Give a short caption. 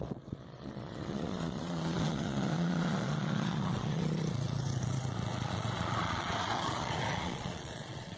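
Street traffic: motor vehicles running past.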